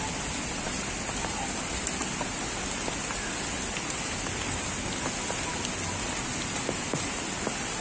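Steady rain falling on the surface of a pond, with a few sharper single drop taps, the loudest about seven seconds in.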